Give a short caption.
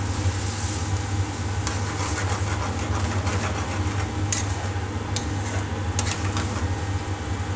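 Steady loud hum of kitchen ventilation over curry sauce sizzling in a frying pan on a gas burner. A metal ladle stirring the sauce clicks against the pan a few times.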